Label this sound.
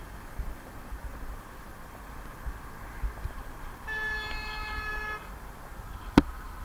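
car horn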